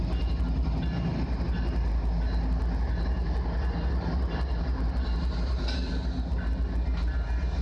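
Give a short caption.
Canadian Pacific freight train passing at close range: the steady, loud low rumble of GE ES44AC diesel locomotive 8951 and its wheels on the rail, giving way to autorack cars.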